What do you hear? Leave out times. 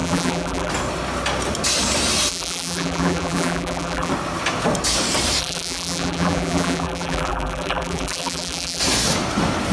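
PBW580S twin-loop wire binding and punching machine running.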